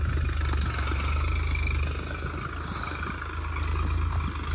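Tractor engine running as it pulls a tine cultivator through the field, the sound dipping and then swelling again near the end.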